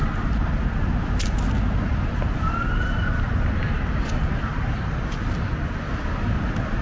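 Street ambience: a steady low rumble of road traffic, with a few faint short chirps and sharp clicks over it.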